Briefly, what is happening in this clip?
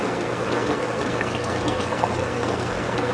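Aquarium filter running: a steady trickle and pour of water, with a faint steady hum under it.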